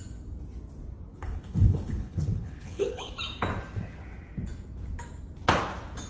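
Light taps and clinks of kitchen items being handled on a counter, with one loud, sharp knock about five seconds in.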